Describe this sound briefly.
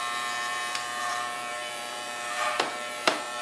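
Wahl Pet Clipper Basic Series (model 9160-210) running with a steady electric buzz as it clips a small dog's coat. Sharp clicks come now and then, louder than the buzz.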